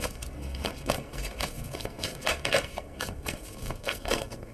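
A deck of oracle cards being shuffled by hand: irregular soft slaps and clicks of cards against cards, with two louder slaps about two and a half seconds in.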